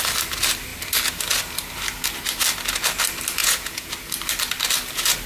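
Magnetic 7x7 speedcube (Yuxin Little Magic 7x7 M) being turned by hand, its layers clicking irregularly about three times a second. The turning is stiff from its very tight out-of-box tensions and strong magnets.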